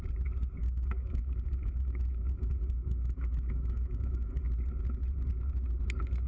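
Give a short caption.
Mountain bike riding as heard through a GoPro in its waterproof housing: a steady low rumble of wind and vibration over tyre noise.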